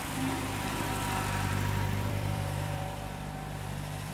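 MG MGA roadster's four-cylinder engine running at low revs as the car drives slowly past, a steady low hum that swells about a second in and eases off after about three seconds.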